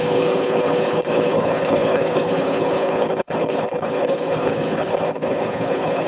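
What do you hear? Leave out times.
CNC pen-drawing machine running, its motors making a steady hum of several tones.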